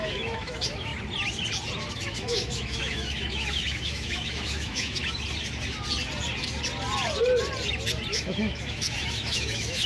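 A flock of budgerigars chattering: a constant run of short, high chirps and warbles.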